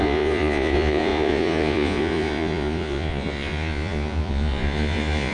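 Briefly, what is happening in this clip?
VL10k electric locomotive approaching and passing with a container train.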